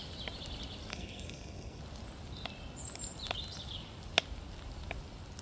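Songbirds chirping and singing in woodland, with a few sharp clicks, the loudest about four and a half seconds in, over a low steady rumble.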